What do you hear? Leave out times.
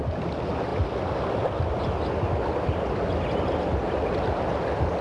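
Steady rushing of river current, with a low, unsteady rumble of wind on the microphone.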